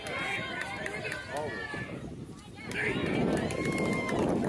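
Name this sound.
baseball bat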